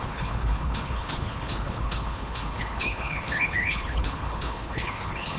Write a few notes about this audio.
Window recording of a Eurasian Hoopoe early in the morning (5 am on rainy weather). Recorded with UNI mics of Tascam DR 100Mk3